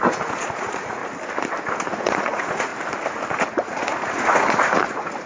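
Dense crackling rustle of a paintball player moving through brush on foot, gear and vegetation brushing together, with a few sharp knocks along the way.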